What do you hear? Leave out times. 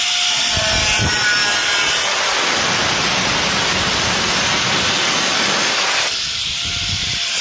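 Electric angle grinder with a cutting disc slicing through the thin sheet metal of a tinplate oil can: a harsh, continuous hissing screech over the motor, with the steady whine of the disc spinning free heard at a few points between stretches of cutting.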